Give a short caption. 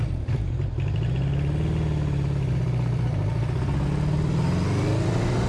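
Honda CB750 Four's air-cooled inline-four engine running at idle through its exhaust.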